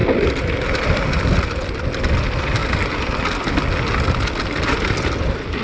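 Mountain bike riding down a dirt downhill trail: tyres crackling over loose ground and the bike rattling, a dense steady patter of small clicks over a low rumble.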